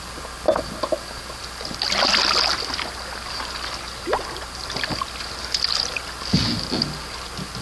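Canoe being paddled: paddle strokes in the water with splashes and drips, and a sharp knock about half a second in. A faint steady high whine runs underneath.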